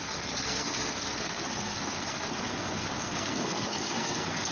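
A load of broken stone sliding and clattering out of a tipped dump truck bed onto a rock pile, a steady dense rattle that swells just after the start, with the truck's engine running beneath it.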